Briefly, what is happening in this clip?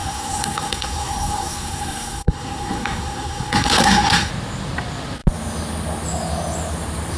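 A steady high insect whine from a tropical garden, with scattered sharp clicks.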